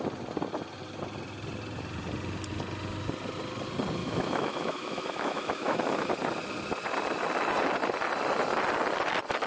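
Motorcycle engine running steadily at low speed, heard from the rider's seat; about seven and a half seconds in, wind rushing over the microphone grows louder as the bike gathers speed.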